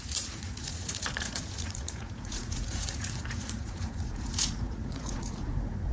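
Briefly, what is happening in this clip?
Tangled costume-jewelry chains, pendants and beads clinking and jingling faintly as they are handled and picked apart, with scattered sharper clicks.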